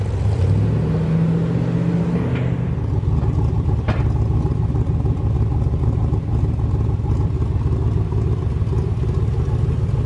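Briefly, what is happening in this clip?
A 1966 Chevrolet Corvette's V8 running through its side exhaust pipes, idling steadily.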